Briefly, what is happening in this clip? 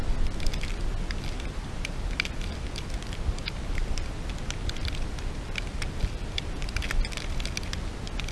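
Deep snow crunching and crackling against the camera microphone as it is pressed and moved in the snow: many irregular small clicks over a low rumble on the microphone.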